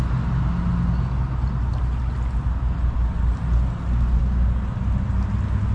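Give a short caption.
Steady low rumble of a vehicle's engine and road noise, heard from inside a moving vehicle.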